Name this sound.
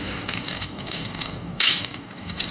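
Lego pieces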